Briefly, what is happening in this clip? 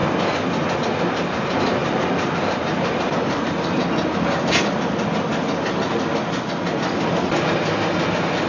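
SAR Bluebird diesel railcar heard from on board while running: a steady rumble of engine and wheels on rail, with faint regular clicks from the rail joints.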